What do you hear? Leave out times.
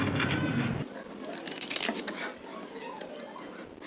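Scissors cutting through a piece of aluminium foil: a few faint snips and foil crinkles at irregular intervals.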